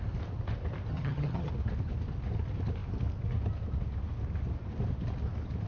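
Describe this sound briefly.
Wind buffeting the microphone while walking: a steady, unsteady-edged low rumble with faint hiss above it.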